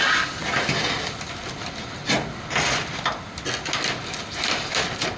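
Chicken wire rustling and scraping against foam board as it is pressed and bent into shape by hand, a string of irregular small clicks and rubs.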